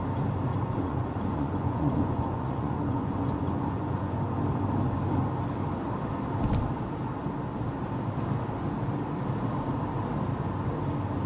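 Steady in-cabin noise of a car driving at road speed: a constant engine and drivetrain hum mixed with tyre and road noise. Two faint clicks come about three and a half and six and a half seconds in.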